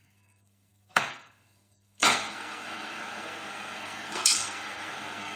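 Milling machine switched on: a sharp knock, then a louder clunk as its motor starts and runs on with a steady, even noise, with one short click about two seconds later.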